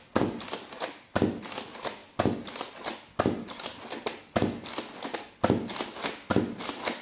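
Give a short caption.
Nerf N-Strike Rampage pump-action foam-dart blaster being pumped and fired over and over in quick succession.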